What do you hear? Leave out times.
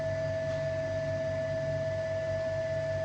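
Vacuum pump running steadily, drawing the bag down for resin infusion: a low hum with a steady high-pitched whine.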